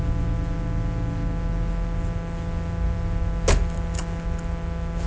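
Steady, loud electrical hum and buzz in the recording, with a sharp click a little past halfway and a fainter click soon after.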